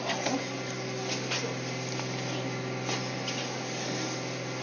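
Steady mechanical hum with several light clicks and taps scattered through it, a few in the first second and more around one and a half and three seconds in.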